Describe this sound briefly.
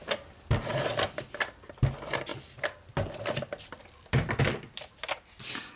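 Cardstock panels rustling and rubbing on a tabletop, with many irregular clicks and knocks from a plastic case being handled among them.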